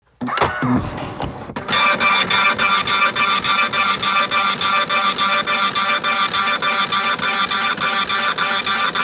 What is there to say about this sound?
Sound effects > Other mechanisms, engines, machines
Epson TM-H6000II slip printer 0
The slip printer on an Epson TM-H6000II performing its self-test. The slip printer is a narrow dot-matrix printer similar to those on some receipt printers (particularly those intended for kitchen use) but designed to work on sheets of paper rather than rolls. At #0:00, power is switched on and the printer initializes itself. At #0:05, the printer receives one sheet and prints the current settings onto the sheet. Because the printer is printing a varied pattern of characters and spaces, the sound is irregular. At #0:16, the printer responds to the sheet of paper being removed from the mechanism. At #0:17, the printer is fed another sheet and prints a test pattern that has a character in every position, resulting in a much more uniform buzzing noise. At #0:40, the printer responds to the sheet of paper being removed from the mechanism. At #0:42, the printer is fed another sheet and continues printing its test pattern.